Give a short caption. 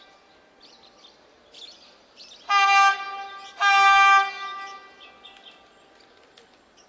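Horn of the approaching KAIS Kelud inspection train sounding four short single-tone blasts.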